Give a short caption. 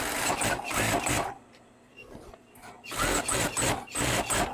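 Industrial single-needle sewing machine stitching a jeans seam.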